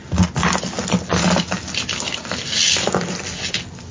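Costume jewelry being handled on a table: small metal and bead pieces clinking and rattling against each other in a run of light, irregular clicks.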